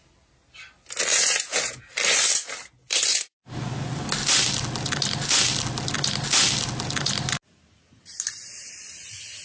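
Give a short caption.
Slime being pressed, squeezed and stretched by hand.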